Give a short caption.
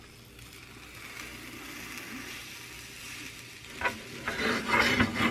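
Rolled egg omelette sizzling quietly in a square nonstick pan over a low gas flame, left to cook through on low heat.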